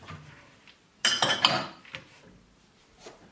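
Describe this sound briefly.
Glassware knocking and clinking as a drinking glass is taken from a cupboard.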